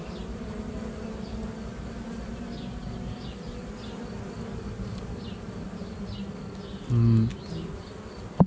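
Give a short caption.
Honey bees buzzing steadily around an open hive frame.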